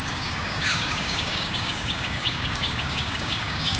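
A small bird chirping: a quick run of short high notes, about three a second, over a steady low background rumble.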